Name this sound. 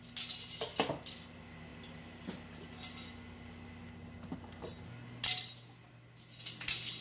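plastic spoon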